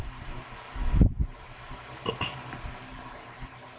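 Steady electrical-sounding hum and hiss of room noise picked up by a webcam microphone, with a loud low thud a little after a second in, like the microphone being bumped or handled.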